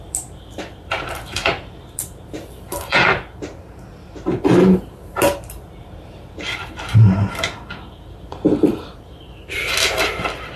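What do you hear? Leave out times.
Small crystal stones clicking and clattering as they are picked from a tray and set down on a board: scattered light taps and knocks.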